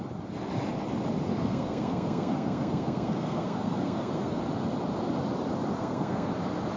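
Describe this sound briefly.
Ocean surf breaking and washing up on a sandy beach.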